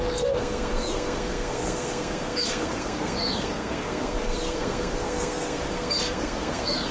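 Small birds chirping: short high notes that slide downward, repeated about once a second, over a faint steady hum that fades out near the end.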